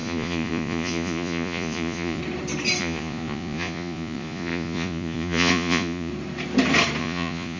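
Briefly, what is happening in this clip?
Mini excavator's diesel engine running steadily, with repeated sudden knocks, clanks and crashes of rubble and sheet-metal roofing as it demolishes a wall.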